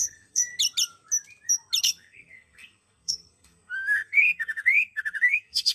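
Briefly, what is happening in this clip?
White-rumped shama (murai batu) singing a long run of varied whistled phrases.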